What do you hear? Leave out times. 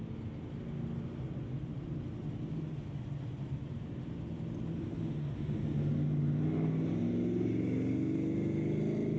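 Parade vehicles driving past one after another.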